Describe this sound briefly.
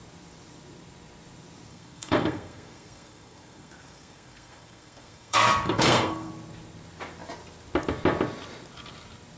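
Scattered clicks and knocks from a metal recoil starter shroud and pliers being handled while the pull cord is threaded, with quiet stretches between.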